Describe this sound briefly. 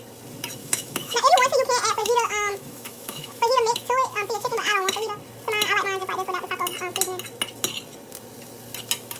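A metal spoon clinks and scrapes against a stainless steel skillet as sliced onions and green peppers are stirred while they sauté, over a light sizzle. A person's voice comes and goes over it.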